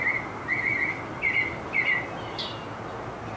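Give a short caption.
Northern mockingbird singing, repeating each phrase several times before switching to the next.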